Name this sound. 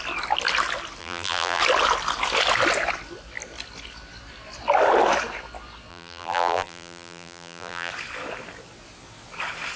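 water splashing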